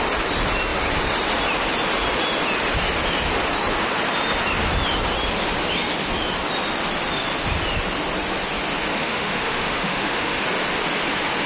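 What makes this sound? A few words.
outdoor ambience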